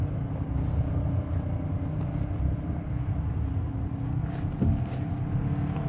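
Polaris RZR Turbo S side-by-side's turbocharged two-cylinder engine idling steadily.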